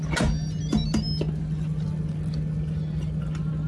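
Instant Pot electric pressure cooker being closed and set: a sharp click of the lid locking, then two lighter clicks and a few faint short beeps, over a steady low hum.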